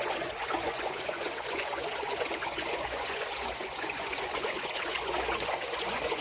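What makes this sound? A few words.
stream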